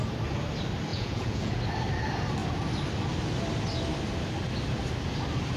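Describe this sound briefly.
Steady background hum and hiss with a few faint, short high chirps scattered through it.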